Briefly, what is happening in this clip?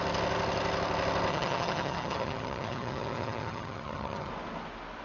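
Milling machine spindle running with a multi-flute chamfering tool cutting a chamfer into a metal plate.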